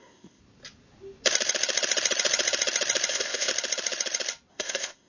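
Canon 7D DSLR shutter firing in a rapid continuous burst for about three seconds, then stopping abruptly while the shutter button stays held: the buffer has filled on a slow 133x CF card. Near the end come two short clusters of shots as the camera frees buffer space.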